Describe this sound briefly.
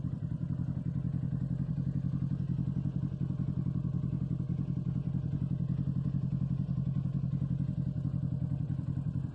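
2017 Polaris RZR XP 1000's twin-cylinder engine idling steadily.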